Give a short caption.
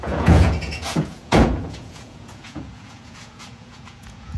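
Door of a Kenmore front-loading dryer being handled, opened and shut: a run of clunks and knocks.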